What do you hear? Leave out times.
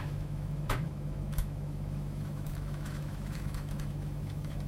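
Plastic gear cube puzzle being turned by hand: faint, irregular clicks and clatters of its interlocking plastic gears and pieces, with a few sharper, louder clicks now and then.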